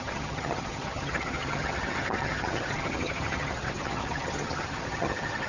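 Steady rain with drops pattering on a surface, and a frog calling in pulsed trills, twice. A few louder single drips stand out, the loudest about two seconds in.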